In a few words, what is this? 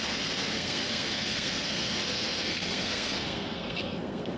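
drone fan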